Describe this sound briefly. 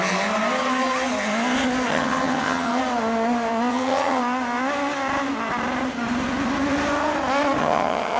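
Peugeot 306 Maxi rally car's 2-litre four-cylinder engine driven hard.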